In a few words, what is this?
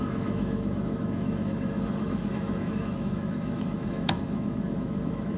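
freight train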